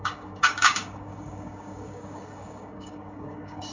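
Metal clinking and clicking from a steel folding-wheelchair frame being handled: a cluster of sharp clicks in the first second and another near the end, over a steady low hum.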